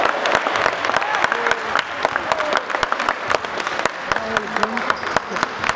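Scattered hand clapping from a few people in a sports hall, sharp uneven claps several a second. Near the end a steady high whistle starts and holds.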